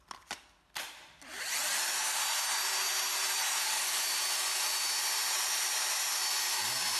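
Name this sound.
cordless drill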